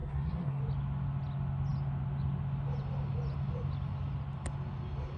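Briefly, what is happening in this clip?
Low steady drone of a diesel freight locomotive approaching but not yet in sight.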